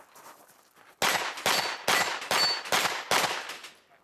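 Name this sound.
carbine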